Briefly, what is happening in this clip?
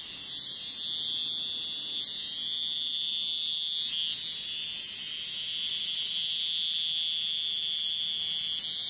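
A chorus of cicadas buzzing: a continuous, shrill drone that eases off briefly a few times.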